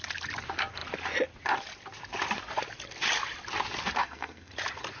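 Muddy water sloshing and splashing in a shallow puddle as a bucket is pushed and scooped through it, in a series of short, irregular splashes.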